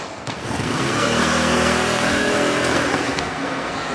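A motor vehicle's engine driving past. It swells about a second in and eases off slightly near the end.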